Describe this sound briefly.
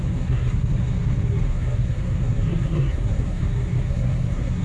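Heavy diesel engines of a Caterpillar 777E haul truck and a Caterpillar 6020B hydraulic mining shovel running with a steady low drone while the shovel swings a loaded bucket over the truck to load it.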